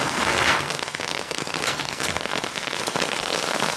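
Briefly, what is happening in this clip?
Steady rain falling on wet ground, a continuous hiss.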